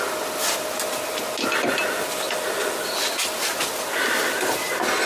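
Scattered light clicks and knocks, with a soft rubbing stretch a little past the middle: a bowl being seated on a wood lathe's jam chuck and clamped with the tailstock live centre.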